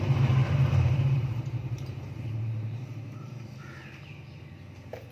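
A motor vehicle's engine passing: a low rumble that swells to its loudest about a second in, then fades away over the next few seconds.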